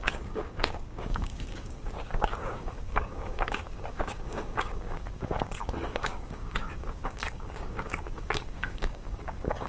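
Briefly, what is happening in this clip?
Close-miked mouth sounds of a person eating rice and curry by hand: a steady run of wet chewing and small crunching clicks.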